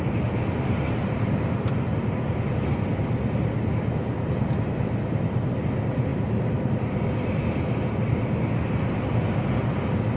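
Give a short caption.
Steady engine and tyre-on-road noise of an HGV container lorry cruising at speed, heard from inside the cab.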